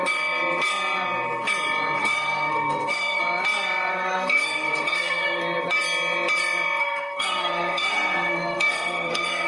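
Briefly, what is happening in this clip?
Hanging metal temple gong struck again and again with a stick in a steady, even rhythm, its ringing carrying on between strokes.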